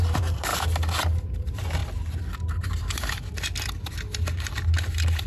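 Cardboard window box of a 1:64 diecast toy being opened by hand and the toy taken out of its clear plastic tray: crinkling, scraping and a quick run of small clicks, over a low steady hum.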